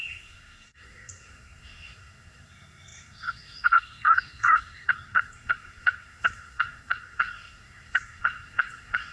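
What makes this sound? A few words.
turkey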